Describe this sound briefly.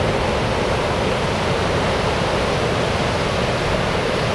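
Ocean surf breaking and washing ashore: a steady, unbroken rush of whitewater.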